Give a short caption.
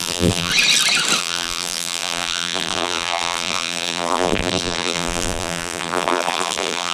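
A spinning reel being cranked while a hooked trout is played.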